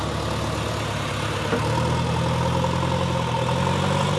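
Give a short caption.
JCB 3DX backhoe loader's diesel engine working as it scoops and carries a load of earth, its note rising and falling again and again as the loader arm is worked.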